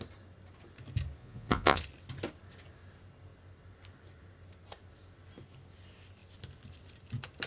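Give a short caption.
Irregular small clicks and taps of hard plastic and metal parts being handled on a workbench.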